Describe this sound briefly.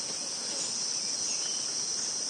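A continuous high-pitched chorus of forest insects, steady in pitch and level.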